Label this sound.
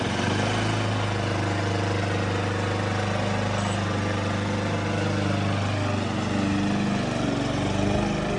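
lawn mower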